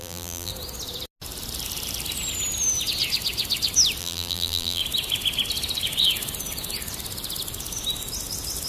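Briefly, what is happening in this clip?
Small birds chirping and singing outdoors, with rapid trills and short whistles, over a steady background hiss.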